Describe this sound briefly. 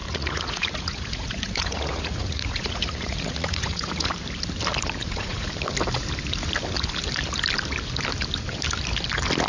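Shallow water splashing and trickling in irregular small bursts.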